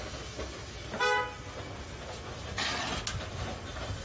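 A single short vehicle-horn toot about a second in, over a steady low rumble.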